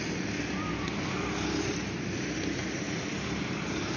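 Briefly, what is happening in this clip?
Several go-kart engines running as the karts race round the track, a steady engine drone.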